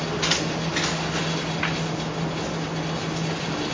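Chalk on a blackboard: a few short taps and scrapes as lines are drawn, spaced a second or so apart, over a steady low room hum.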